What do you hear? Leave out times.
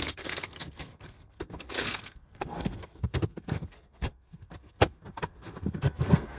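Tools and equipment being rummaged and handled: an irregular string of scrapes, clunks and rattles.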